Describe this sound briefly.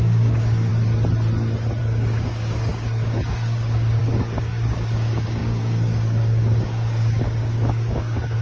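Small wooden boat's motor running at a steady, unchanging pitch, a constant low hum, with the rush of water along the hull.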